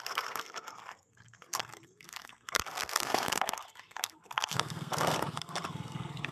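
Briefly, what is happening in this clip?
Crackly, crunching footsteps on a gritty concrete road.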